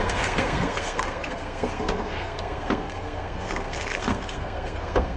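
Scattered metallic knocks and clanks as hose lines are unhooked from a tank trailer's couplings, the sharpest about three seconds in and two more near the end, over a steady low rumble.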